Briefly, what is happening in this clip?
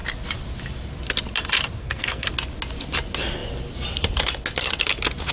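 Handling noise from fingers on the recording phone: irregular clusters of small clicks and rubbing scrapes, in quick runs with short pauses between them.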